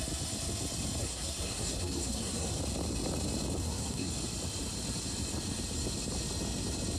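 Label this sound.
wind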